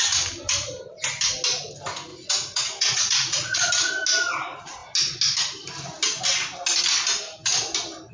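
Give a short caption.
Caged birds chirping with a few short wavering calls, over a running clatter of quick clicks and rattles.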